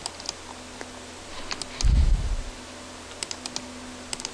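Scattered light clicks of a computer mouse being worked, over a steady low hum, with one dull low thump about two seconds in.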